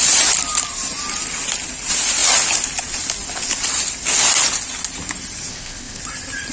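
Grazing cows tearing and chewing grass: three short rustling rips a couple of seconds apart, with faint bird chirps in the background.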